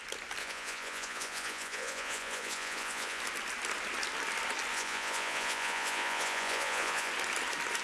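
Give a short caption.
Audience applauding.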